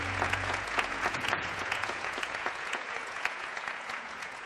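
Auditorium audience applauding, the clapping slowly dying away toward the end.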